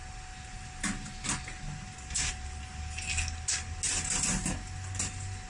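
Scattered light clicks and rattles from a retractable tape measure being extended and handled against the plastic lining of a refrigerator freezer compartment, over a faint steady tone.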